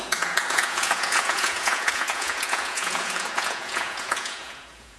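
Audience applauding. The clapping dies away about four and a half seconds in.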